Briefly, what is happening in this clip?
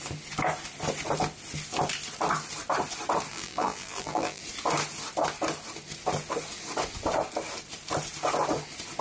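Stiff pages of a pre-printed stamp album being turned by gloved hands one after another: a string of short, irregular paper rustles and flaps.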